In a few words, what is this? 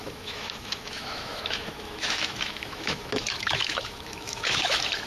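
canoe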